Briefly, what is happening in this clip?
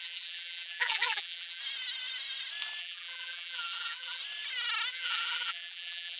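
Dremel rotary tool spinning a small polishing wheel against the steel rivets of a leather sheath: a high-pitched motor whine that wavers in pitch as the wheel is pressed on and eased off.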